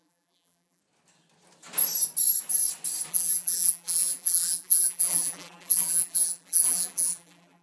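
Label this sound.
lory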